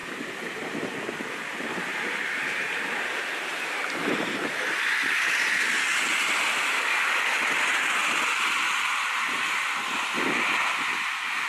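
Wind blowing: a rushing hiss that swells and fades, loudest about seven to eight seconds in.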